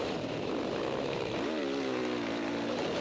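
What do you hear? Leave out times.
KTM 450 SX-F four-stroke single-cylinder motocross engine heard from on board the bike, revving up and down continuously as it is ridden hard over a dirt track.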